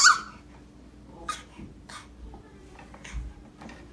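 Baby's short, loud squawk, a pitched cry with a breathy edge, about a third of half a second in, followed by a few faint clicks.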